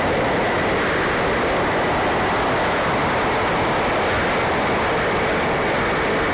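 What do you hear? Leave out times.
70 mm brushless electric ducted fan of an RC jet running steadily in flight. Through the plane's onboard camera it is a loud, even rush of fan and airflow noise with a faint steady whine.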